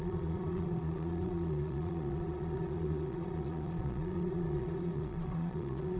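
Airbus A320-200 cabin while taxiing: the jet engines' steady hum at idle over the low rumble of the aircraft rolling, heard from inside the cabin.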